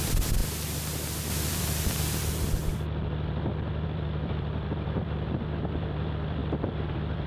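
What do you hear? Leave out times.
Cessna's piston engine idling steadily, heard through the cockpit intercom.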